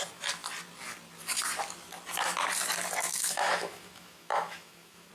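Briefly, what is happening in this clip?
Crinkling of a phone's plastic wrapper and rustling of its cardboard box as they are handled, in faint irregular crackles with a few sharp clicks.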